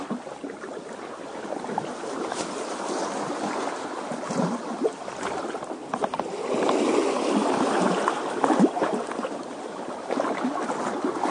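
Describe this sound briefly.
Small sea waves washing and gurgling against shore rocks, swelling and falling in uneven surges.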